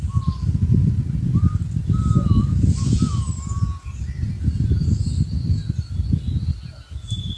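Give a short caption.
Wild birds calling in the forest.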